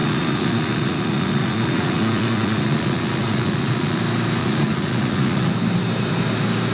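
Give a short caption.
Light single-engine plane's piston engine and propeller running steadily at about 1700 rpm, heard from inside the cabin.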